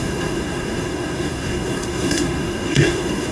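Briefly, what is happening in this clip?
A few scattered sharp clicks and taps over a faint steady hum.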